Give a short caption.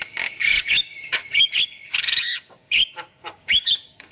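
Javan myna singing: a fast run of sharp clicks mixed with whistled notes that glide up and down, broken by harsh chattering bursts. A steady high hiss runs underneath.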